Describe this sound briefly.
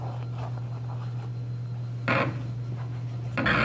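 Handling noise.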